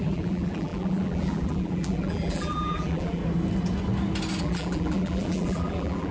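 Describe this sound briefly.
Tram turnstile card reader beeping as a transit card is tapped on it.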